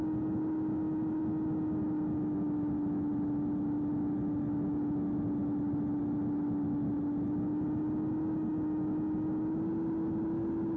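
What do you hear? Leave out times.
Small brushless electric motor and pusher propeller of a flying-wing RC plane in cruise, heard from the onboard camera: a steady hum with a hiss of rushing air.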